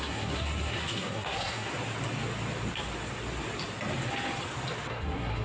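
Chorizo slices frying in hot oil in a frying pan: faint, scattered pops and ticks over a low, steady hum.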